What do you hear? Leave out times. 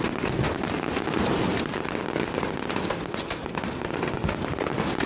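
Setti Fireworks aerial shells bursting in a dense, rapid barrage, the reports running together almost without a gap after an abrupt start.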